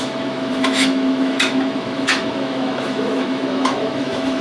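Gloved hands handling a TIG welding torch on a wooden workbench: glove rubbing and four short, sharp clicks and knocks over a steady electrical hum.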